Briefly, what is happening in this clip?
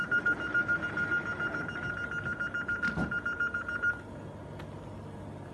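Door-closing warning on an SNCF Régio2N electric train.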